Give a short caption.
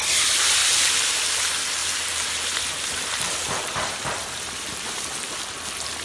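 Whole turkey deep-frying in a large steel pot of hot oil.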